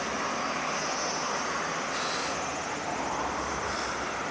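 Steady rushing noise of wind and road on a camera moving along a street, with a low rumble underneath and no distinct engine note.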